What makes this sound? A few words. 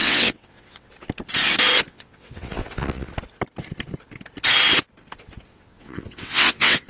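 cordless drill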